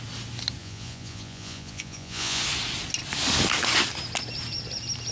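Handling noise from a small ice-fishing rod and reel being jigged over the hole: rustling swells around the middle and a few sharp clicks, the loudest in the second half.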